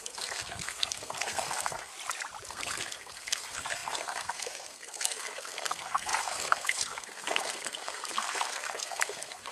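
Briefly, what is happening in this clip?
Kayak paddle strokes: the blades dip and splash into calm water.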